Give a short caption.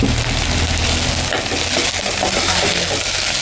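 Small onions, green chillies and curry leaves sizzling in hot oil in a metal pot, stirred with a ladle that clicks against the pot now and then.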